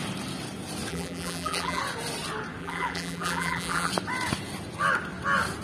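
A crow cawing repeatedly: a string of short calls from about two seconds in, loudest near the end.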